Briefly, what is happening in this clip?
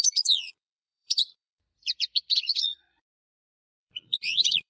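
Algerian goldfinch (European goldfinch) singing: long runs of fast twittering and chattering phrases, including rapid trills, broken by short silent pauses.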